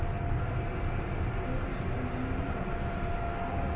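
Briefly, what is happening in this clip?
Steady low rumble of a cruise ship's machinery and ventilation heard inside the vessel, with a few faint steady tones.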